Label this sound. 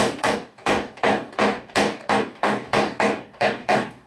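hammer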